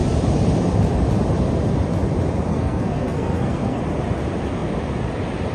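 Ocean surf on a sandy beach: a wave breaks, then its wash hisses up the sand. The sound is loudest at the start and slowly eases off.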